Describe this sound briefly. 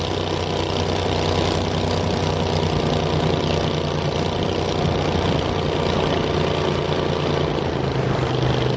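Pro-Drive surface-drive mud motor pushing a mud boat under way, a steady engine drone.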